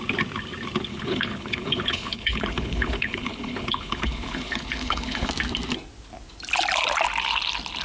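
Drip coffee maker brewing, with a steady patter of small drips and pops. After a brief lull about six and a half seconds in, coffee is poured from the carafe into a mug.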